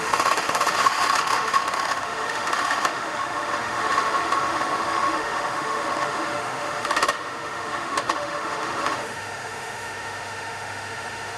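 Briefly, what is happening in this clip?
Pillar drill running, its bit cutting through a lathe drive dog held in a machine vise. The cutting noise comes and goes in three spells as the bit is fed in and eased off, over a steady motor hum.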